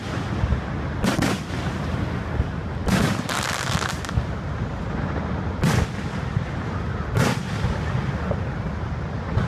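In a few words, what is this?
fireworks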